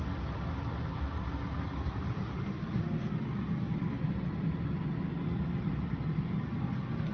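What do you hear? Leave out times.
Steady rushing air noise in an airliner lavatory, from the ceiling fresh-air vent blowing into the room over the aircraft cabin's low rumble.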